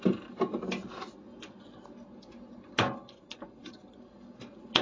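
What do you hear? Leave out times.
Scattered clicks and knocks of hands working at the back panel of a washing machine: shipping bolts being handled and plastic caps being fitted into the bolt holes.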